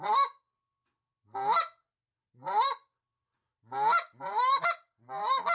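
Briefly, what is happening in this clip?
Reed goose call blown in slow goose rhythm, moans and clucks with each note clean and breaking sharply upward in pitch.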